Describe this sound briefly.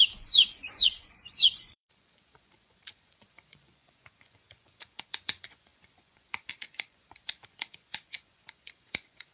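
A baby chick peeping over and over.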